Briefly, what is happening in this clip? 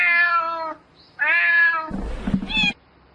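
Cat meowing over and over, calling for a mate.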